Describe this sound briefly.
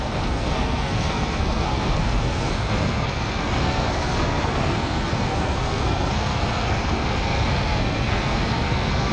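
Wind buffeting the microphone of a camera mounted on a moving car, over a steady low rumble of engine and road noise.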